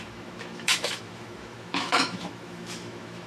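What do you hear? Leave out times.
Irregular metal clinks, taps and knocks from the tin-plate body and parts of a Chief Smoky reproduction toy robot being handled and worked on by hand, a handful of them much louder than the rest.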